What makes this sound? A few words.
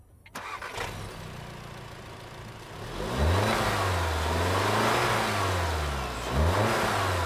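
car exhaust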